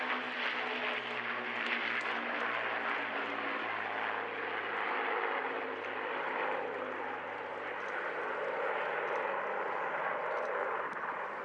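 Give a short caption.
Two Avro Lancaster bombers flying past in formation.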